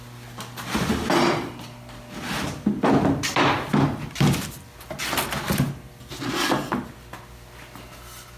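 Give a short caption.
Wooden blocks and a cherry board being moved and set down on a wooden workbench, giving a run of separate wooden knocks and clunks.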